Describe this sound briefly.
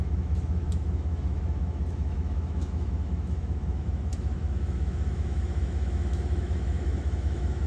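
Diesel locomotive engines running with a steady low rumble and hum: an Amtrak GE Genesis locomotive.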